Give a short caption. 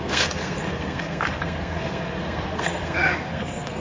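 Potting mix being scooped by hand and dropped into a plastic pot: a few short rustles and sharp clicks over a steady low hum.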